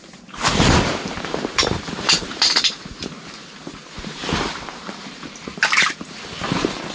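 A crucian carp being landed and handled: water splashes about half a second in, followed by several sharp knocks and clatters and rustling handling noise.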